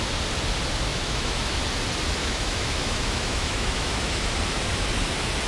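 Waterfall cascading down a rock wall into a pool: a loud, steady, even rush of falling and splashing water.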